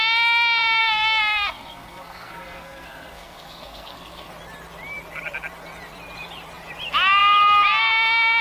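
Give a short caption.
Sheep bleating.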